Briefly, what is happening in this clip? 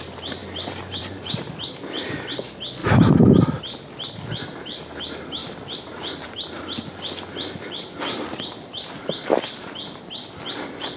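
Rainforest ambience.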